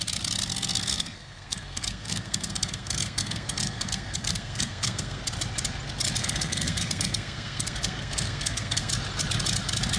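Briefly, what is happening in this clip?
A modified pulling tractor's engine runs wide open under load, its pitch wavering up and down.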